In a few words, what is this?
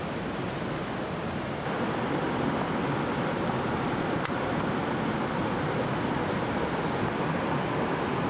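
river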